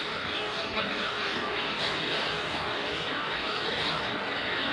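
Heavy diesel vehicle running, loud and steady, heard from on board.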